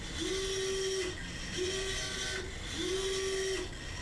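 A homemade humanoid robot's right ankle roll actuator whining as it drives the foot through its roll movement: three steady motor whines of about a second each, with short pauses between.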